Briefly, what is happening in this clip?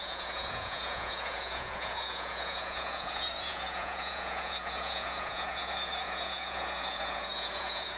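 Caterpillar D8 crawler tractor working under heavy load as it drags a deep plough: a steady diesel engine drone with metallic squealing and clatter from its steel tracks.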